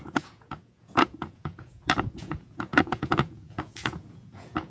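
A quick, irregular run of small clicks and knocks, several a second: handling and movement noise, with no ringing tone.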